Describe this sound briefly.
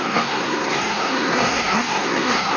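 O.S. Speed glow-fuel two-stroke engine in a Hobao Hyper RC buggy running on a stand, a loud continuous buzz whose pitch wavers up and down throughout.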